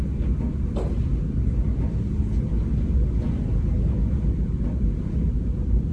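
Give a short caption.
Steady low room hum and rumble with no distinct events.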